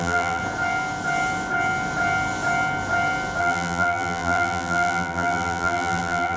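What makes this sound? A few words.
train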